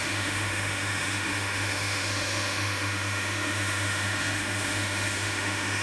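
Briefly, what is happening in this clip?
Optician's bench hand edger running with a steady motor hum as a spectacle lens edge is ground by hand against its spinning wheel.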